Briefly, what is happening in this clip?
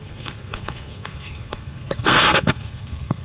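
Heavy chopping knife striking a green tender coconut.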